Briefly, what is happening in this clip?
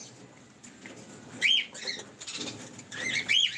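A flock of lovebirds chirping: many short, high calls repeated over and over, with wing flaps as the birds fly to and from the perch.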